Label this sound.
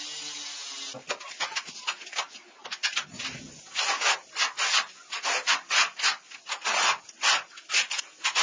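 scraping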